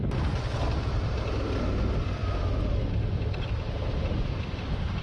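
Adventure motorcycle riding on a dirt track: its engine running under a steady rush of wind on the handlebar-mounted microphone.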